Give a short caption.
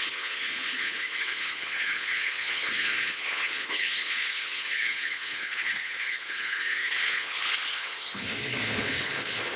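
Angle grinder cutting the steel of an old car shock absorber clamped in a vise.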